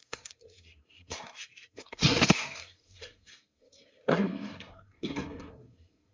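A run of knocks, thuds and clatters as cookware is handled at a gas stove and a pot's lid comes off. The loudest clatter comes about two and a half seconds in, followed by two rougher, scraping bursts.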